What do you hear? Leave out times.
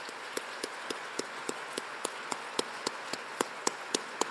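Audience applauding.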